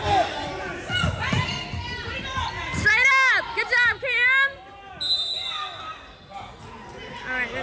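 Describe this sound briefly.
Basketball dribbled and bouncing on a gym's hardwood floor during a youth game, under a mix of voices from players and spectators.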